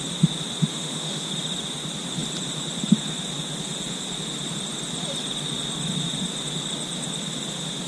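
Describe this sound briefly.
Insects in the grass chirring in a steady high drone.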